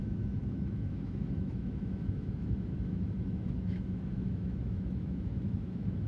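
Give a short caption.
Steady cabin noise inside a Boeing 737-700 on approach: the rumble of its CFM56-7B turbofan engines and the rush of air over the fuselage, with a steady low drone and a faint high whine held throughout.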